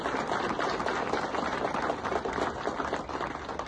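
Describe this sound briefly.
A roomful of people applauding, many hands clapping at once.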